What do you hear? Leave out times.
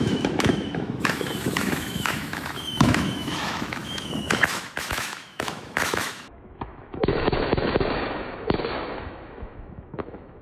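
Fireworks and firecrackers popping and crackling: many sharp bangs close together over a continuous hiss.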